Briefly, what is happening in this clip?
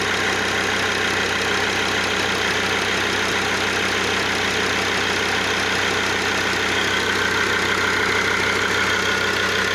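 Mercedes-Benz 2.7 CDI inline five-cylinder common-rail diesel idling steadily, heard close up over the open engine bay.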